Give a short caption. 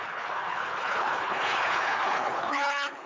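Lorries and other road traffic passing.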